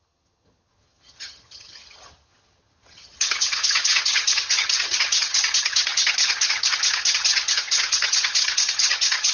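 Aerosol can of hydro-dip activator shaken hard before spraying, its mixing ball rattling rapidly and evenly. The rattle starts about three seconds in and continues steadily.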